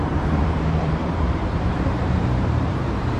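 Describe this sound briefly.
Road traffic on a wet city street: a steady hiss of tyres and engines.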